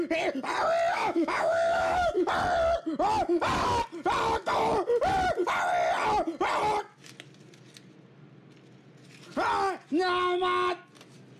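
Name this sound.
human voice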